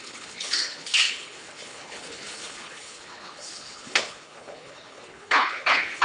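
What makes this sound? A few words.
applause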